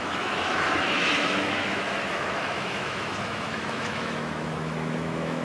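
Light propeller aircraft engine running. The sound swells to its loudest a little over a second in, then eases to a steady drone.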